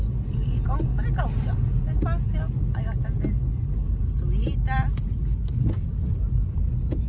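A car driving in heavy rain, heard from inside the cabin: a steady low rumble of engine and tyres on the wet road, with faint voices over it.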